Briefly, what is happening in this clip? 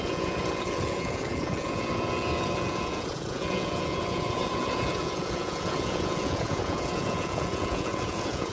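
Dirt bike engine running as the bike is ridden, with steady wind and road noise.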